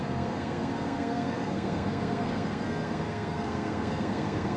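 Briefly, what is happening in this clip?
Mobile crane's diesel engine running steadily under load while it hoists a large water tank.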